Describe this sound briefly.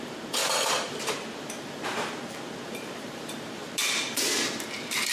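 Clinks and knocks of ice and metal shaker tins being handled.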